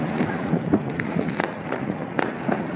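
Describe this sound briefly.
Fireworks bursting and crackling, many sharp pops in quick succession, over a steady murmur of voices.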